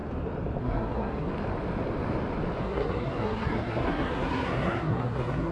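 Sea surf washing against shore rocks, with wind buffeting the microphone; the wash swells louder about four to five seconds in.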